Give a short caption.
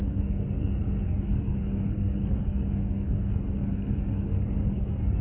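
Container ship under way: a steady low rumble with a constant hum from its engine machinery.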